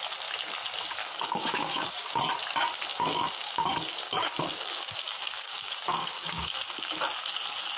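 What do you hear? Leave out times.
Chopped onions sizzling in hot oil with mustard seeds and curry leaves in a kadai, a steady hiss.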